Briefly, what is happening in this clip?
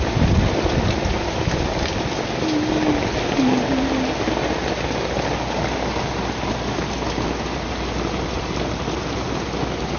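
Heavy typhoon rain pouring steadily onto a wet concrete path and the surrounding leaves and plants.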